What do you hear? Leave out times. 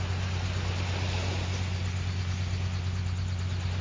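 An engine running steadily at idle, a constant low hum that does not change in pitch or level.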